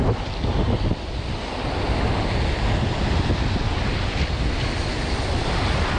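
Strong wind buffeting the microphone over surf washing and breaking in shallow sea water, a steady, even rush with a heavy low rumble.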